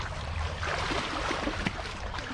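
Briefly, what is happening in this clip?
Water trickling in a shallow creek.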